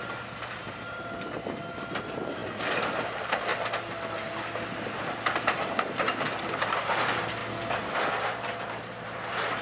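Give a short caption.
Sennebogen 825 material handler running with a steady drone while its orange-peel grapple tears down and crushes sheet-metal roofing and walls.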